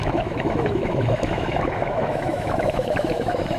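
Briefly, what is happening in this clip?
Scuba divers' regulator breathing heard underwater: continuous gurgling and rumbling of exhaled bubbles.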